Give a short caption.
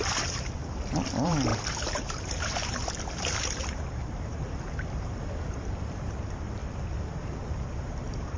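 Steady rush of a flowing creek.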